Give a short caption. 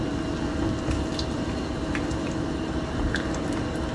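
Silicone spatula stirring a pot of thick lamb and vegetable stew: faint wet squishing of the broth, with scattered small clicks, over a faint steady hum.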